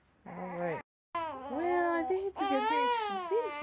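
Newborn baby crying: loud, wavering wails that start about one and a half seconds in and carry on without a break.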